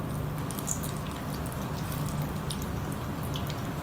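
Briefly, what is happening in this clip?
Cats chewing chunks of raw beef: faint, irregular wet clicks and smacks over a low steady hum.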